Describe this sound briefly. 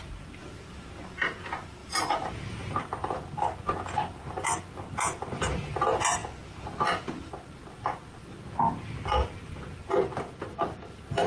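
Phillips screwdriver taking screws out of the metal case of a UPS battery backup.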